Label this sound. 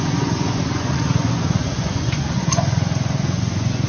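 vehicle engine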